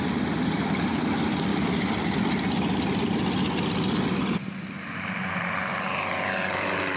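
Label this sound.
propeller airplane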